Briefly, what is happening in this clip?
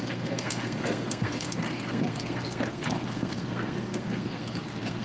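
A beagle and two sato dogs playing in grass.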